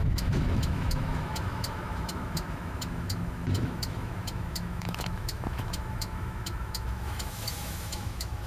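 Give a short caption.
Steady low rumble of an idling vehicle engine, with a few sharp knocks scattered through it, about five in all.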